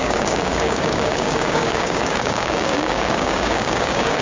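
Steady rain falling on wet stone paving.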